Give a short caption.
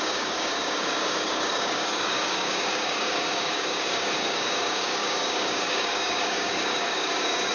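Small engine of a riding crop sprayer running steadily at a constant speed while it drives and sprays, with a steady high-pitched whine over the engine note and a dense hiss.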